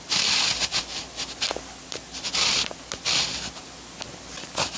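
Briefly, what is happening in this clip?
Pen tip scratching on paper as Chinese characters are hand-written: a run of short scrapes, one per stroke.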